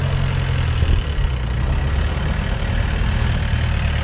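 Isuzu V-Cross pickup's diesel engine running steadily at a low, even pitch.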